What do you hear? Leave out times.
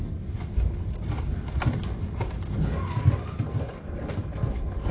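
A spanner working on a heat pump's pipe filter cap to open it, making metal clicks and clinks.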